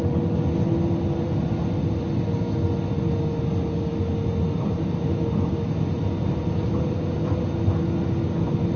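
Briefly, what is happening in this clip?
Cabin noise of a Translohr tram, a rubber-tyred electric tram guided by a single rail, running between stops: a steady low rumble with two steady whines from its electric drive.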